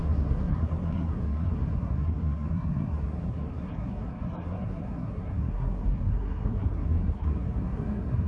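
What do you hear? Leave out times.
Steady low rumble of a car driving slowly through town, engine and tyre noise heard from inside the cabin.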